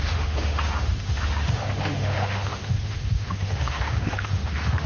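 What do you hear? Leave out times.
Wind rumbling on the microphone, with rice plants and tall grass rustling and brushing past as someone walks through the paddy.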